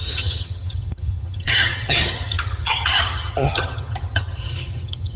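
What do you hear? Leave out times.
Coughing and throat clearing from people burned by ghost pepper.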